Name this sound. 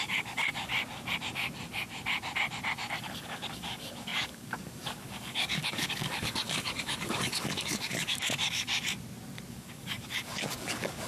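dog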